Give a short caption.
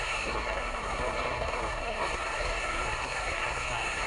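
HPI Savage XL nitro RC monster truck's glow-fuel engine, heard up close from the truck itself.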